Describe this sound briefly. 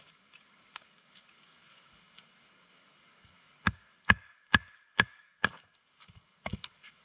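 A small wood fire crackling with occasional sharp pops.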